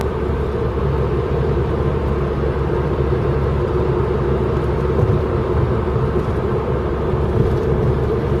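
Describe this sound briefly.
Steady road noise of vehicles travelling at speed: a continuous engine and tyre drone with a low rumble and no sudden events.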